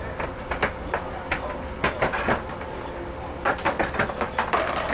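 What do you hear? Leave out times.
Hard plastic storage-tote lid being handled and pressed onto the tub, with pieces worked into holes cut in it.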